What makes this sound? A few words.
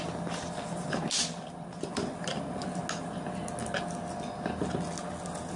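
scraping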